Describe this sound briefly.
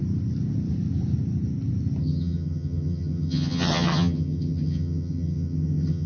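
Steady low outdoor rumble.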